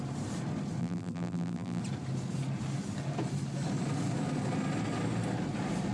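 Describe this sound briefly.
Car engine and road noise heard from inside the moving car's cabin.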